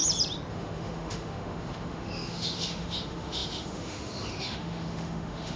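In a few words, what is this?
birds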